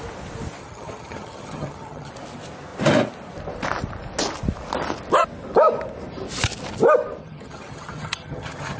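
A dog barking: a run of about seven short barks starting about two and a half seconds in and lasting some four seconds.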